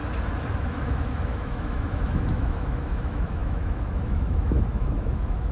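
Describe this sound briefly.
Steady low rumble and rushing noise on the open deck of a car ferry leaving port. Its engines and propellers are churning the water into a wake, mixed with wind on the microphone.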